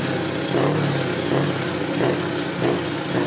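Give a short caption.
Big truck engine revving through open exhaust pipes.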